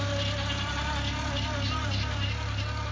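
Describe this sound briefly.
A motor vehicle's engine running.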